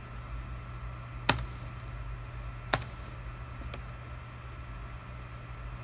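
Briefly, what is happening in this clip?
Five sharp, isolated clicks of a computer mouse at irregular spacing, over a faint steady hum.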